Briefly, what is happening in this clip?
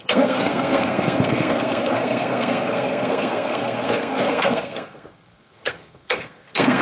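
Chalk writing on a blackboard.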